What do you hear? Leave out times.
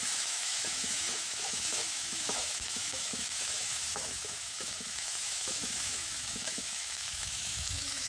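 Sliced onions and green chillies go into smoking-hot oil in an iron karai and start frying with a sudden, loud, steady sizzle.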